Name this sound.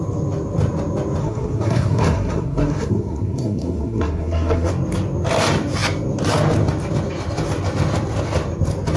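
spatula scraping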